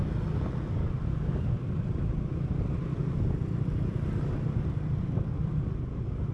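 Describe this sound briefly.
Motor scooter riding in city traffic, with a steady low rumble of engine and road noise.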